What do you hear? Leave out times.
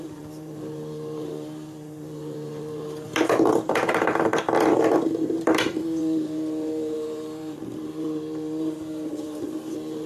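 Small battery-powered toy mouse's motor whirring steadily.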